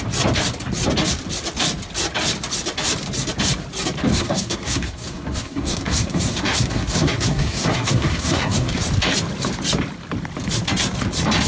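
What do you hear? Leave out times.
Footsteps on the planks of a wooden dock: a quick, irregular run of knocks and scuffs, with rubbing noise close to the microphone.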